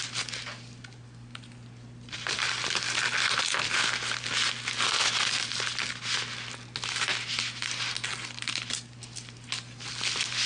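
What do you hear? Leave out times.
Plastic bubble mailer crinkling and rustling as it is handled and packed, in irregular spells.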